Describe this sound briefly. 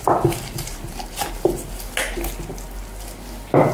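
Gloved hands pressing soft cooked noodles into a silicone doughnut mould and lifting a noodle ring out: soft squishes, rubbery taps and scattered small clicks, with a few sharper knocks.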